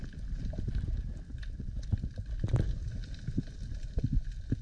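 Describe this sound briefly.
Underwater sound picked up by a camera in its housing.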